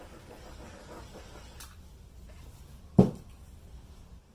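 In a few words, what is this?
click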